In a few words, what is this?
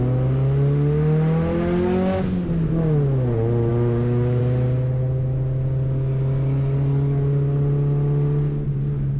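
car engine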